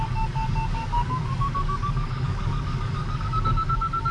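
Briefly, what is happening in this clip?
Glider's audio variometer beeping steadily in a climb.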